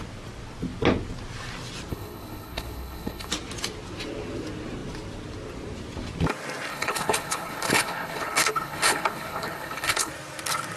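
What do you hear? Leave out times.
Small metal drill parts clicking and clinking as they are handled and fitted together, with irregular sharp taps and a few louder knocks.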